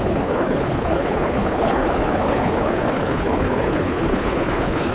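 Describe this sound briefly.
Storm wind and heavy seas around a tanker ploughing through big waves, with spray flying over its bow: a steady, loud rushing noise.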